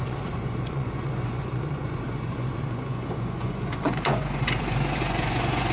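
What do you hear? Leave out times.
Car engine idling steadily, heard from inside the cabin.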